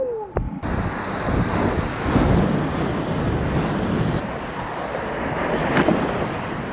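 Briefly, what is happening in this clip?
Whitewater rapid rushing and splashing around a kayak, heard close from a camera on the boat, with wind buffeting the microphone.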